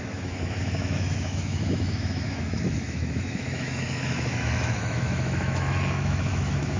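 Engines of a race escort motorcycle and following car passing slowly behind a group of cyclists: a steady low engine hum that grows a little stronger about three and a half seconds in.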